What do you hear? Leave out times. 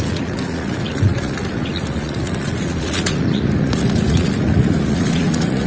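Leafy vines and dry grass rustling as a hand pushes through them, with a few light crackles.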